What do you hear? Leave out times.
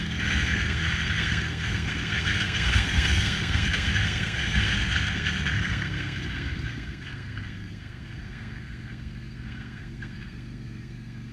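Motorcycle engine running on the move.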